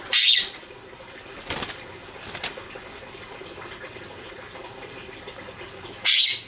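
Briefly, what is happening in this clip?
Western scrub jays in a wire aviary.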